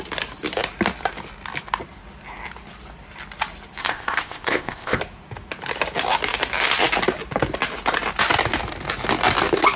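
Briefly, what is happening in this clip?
Inflated latex modelling balloons rubbing against the hands and each other as they are twisted and bent into shape.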